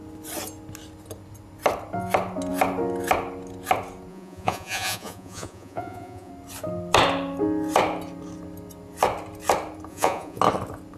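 Knife chopping vegetables on a cutting board: a dozen or so sharp strokes at an uneven pace, starting about one and a half seconds in, the loudest a little past halfway.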